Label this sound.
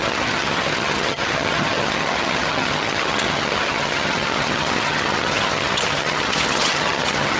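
creek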